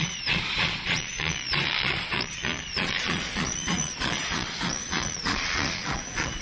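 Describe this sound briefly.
J class 2-8-0 steam locomotive passing under load.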